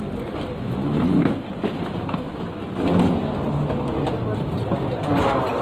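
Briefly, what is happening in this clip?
Steady hiss of indoor crowd and machine noise with indistinct voices coming and going, heard while riding an escalator.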